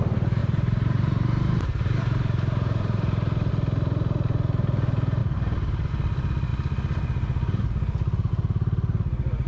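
Bajaj Dominar 400's single-cylinder engine running steadily, heard close up with a fast, even pulse.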